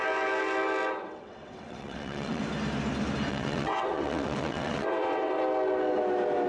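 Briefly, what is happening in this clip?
Diesel locomotive air horn blowing long blasts as a train approaches.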